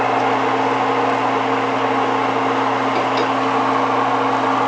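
Doughnuts deep-frying in hot oil in a pot: a steady sizzle, with a low steady hum underneath.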